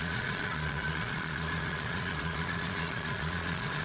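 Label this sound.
vacuum pump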